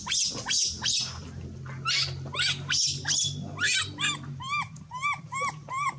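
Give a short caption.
Baby monkey crying out repeatedly.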